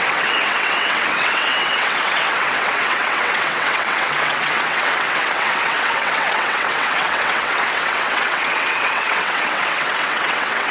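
Large concert audience applauding steadily, easing off slightly near the end.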